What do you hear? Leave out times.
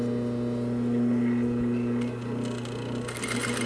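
Industrial single-needle sewing machine: the motor hums steadily.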